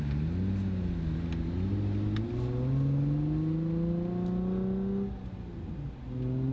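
Nissan 350Z's V6 engine and exhaust heard from inside the cabin with the windows up, accelerating with a steadily rising pitch. The pitch dips briefly about five and a half seconds in, at a gear change, then climbs again.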